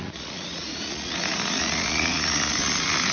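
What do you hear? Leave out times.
Electric hand drill running and boring into a Yale dual-row pin cylinder, the bit grinding through the pins with thin squealing whines over the motor. This is drilling out the pins of a cylinder that could not be picked so that it will turn.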